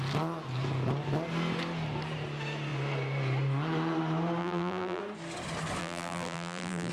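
Rally car engines revving hard at speed, their pitch dropping and climbing again through gear changes. About five and a half seconds in, the sound cuts abruptly to another car accelerating.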